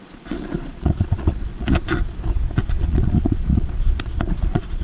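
Water heating in a pot over a Vargo alcohol stove inside its windscreen, rumbling with irregular ticks and pops as it nears the boil; the rumble starts about a second in.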